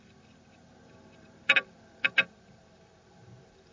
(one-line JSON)
{"title": "Linden, Randburg, South Africa - Beetles at work in the woodwork!", "date": "2016-11-06 18:30:00", "description": "Beetles coming and going to their nest in the woodwork of the patio awning. Piezo contact mics to Sony ICD-UX512", "latitude": "-26.14", "longitude": "28.00", "altitude": "1624", "timezone": "Africa/Johannesburg"}